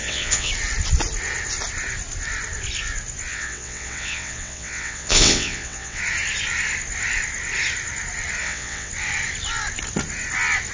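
A break-barrel Artemis SR-1000S air rifle fires once, a single sharp crack about halfway through. It is an ordinary shot with no lubricant or diesel behind the pellet. Crows caw repeatedly in the background.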